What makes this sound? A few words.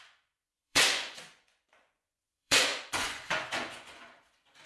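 airsoft pistol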